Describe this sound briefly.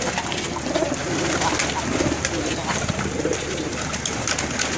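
A flock of domestic pigeons cooing all together without a break.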